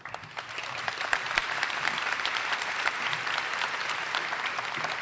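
Audience applauding, a dense clapping that swells up in the first second and then holds steady.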